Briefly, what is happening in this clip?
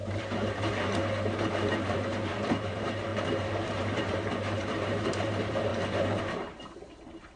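1985 Indesit 822 washing machine mid-cycle.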